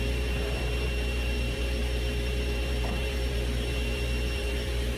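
Table saw running with no load, its motor and blade spinning at a steady hum before the board is fed in.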